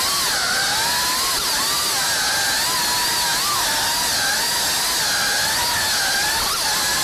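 FPV quadcopter's brushless motors and propellers whining, the pitch rising and dipping every second or so as the throttle changes.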